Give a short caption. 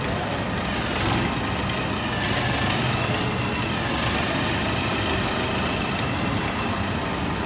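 CAT TH407 telehandler's diesel engine running steadily while the hydraulic boom is lowered and retracted.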